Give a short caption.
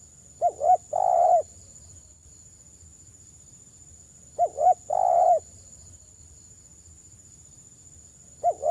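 Spotted dove cooing in a soft voice.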